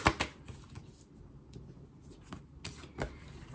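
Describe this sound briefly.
Tarot deck being shuffled by hand.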